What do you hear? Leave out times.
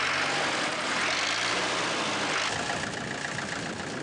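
The diesel engine of an IH McCormick 276 tractor running.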